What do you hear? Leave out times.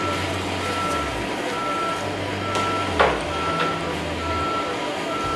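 Masking tape being pulled off the roll in several short rips and pressed onto a car's plastic bumper.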